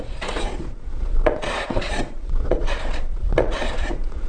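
Hand smoothing plane shaving walnut end grain in several short strokes. The cut drops out in the middle of the board, a sign the surface is not yet level there.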